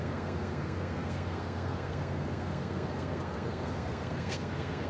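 Low, steady hum of the container ship CMA CGM Louis Bleriot's engines as she passes close by, with a faint click about four and a half seconds in.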